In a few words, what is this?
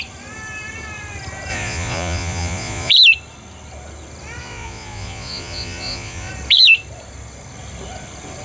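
bulbul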